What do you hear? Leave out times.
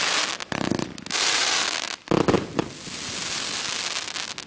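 Aerial fireworks going off overhead: a run of sharp bangs.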